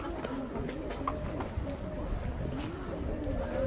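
Outdoor street ambience: faint voices of people talking at a distance, over a steady low rumble.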